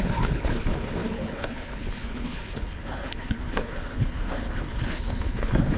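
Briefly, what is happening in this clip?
Trek Fuel EX 7 full-suspension mountain bike ridden over a wet, muddy trail: steady rolling rumble from the tyres with frequent short knocks and rattles over bumps and roots. The rear hub's freehub buzzes loudly when the bike coasts.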